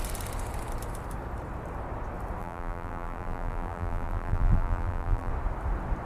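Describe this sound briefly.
Bubba Blade electric fillet knife running, its motor humming steadily as the reciprocating blades cut through a crappie fillet around the ribs. Several stretches of louder, brighter buzz come and go as the blade works.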